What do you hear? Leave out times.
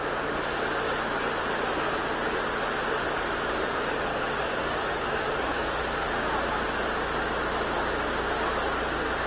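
Water rushing steadily into a canal lock through the open paddles as the lock fills.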